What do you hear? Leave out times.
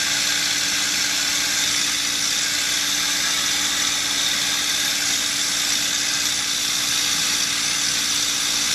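P-51D Mustang's Packard Merlin V-12 engine and propeller running steadily in cruise flight, heard inside the cockpit under the canopy with slipstream noise.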